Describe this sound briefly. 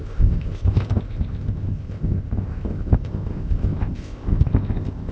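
Wind buffeting the microphone as a mountain bike rolls fast down a rocky trail, with a steady rumble and scattered knocks and rattles from the tyres and bike striking stones.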